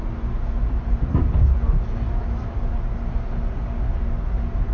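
Fujikyu 6000-series (ex-JR 205-series) electric train standing at a platform, its equipment giving a steady low hum over a rumble. About one and a half seconds in, a brief louder sound drops quickly in pitch.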